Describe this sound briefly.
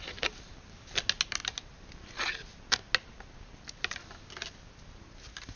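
Irregular clusters of short, sharp clicks and crunches in the snow from a white-tailed buck feeding with its head down.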